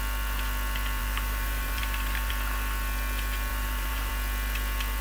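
Steady electrical mains hum with its stack of overtones on the recording line, with faint scattered clicks of keys being typed on a computer keyboard.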